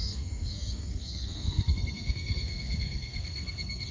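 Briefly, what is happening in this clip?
Evening chorus of cicadas.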